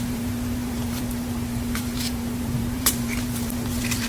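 Trading cards being handled and flipped by gloved hands: a few faint sharp clicks of card against card, the clearest about three seconds in and near the end, over a steady low hum.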